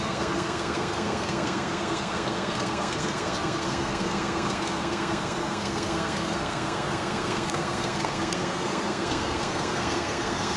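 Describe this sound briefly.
Model Union Pacific DDA40X diesel locomotive running along layout track with its passenger cars: a steady running hum with a constant tone under a wash of wheel and motor noise.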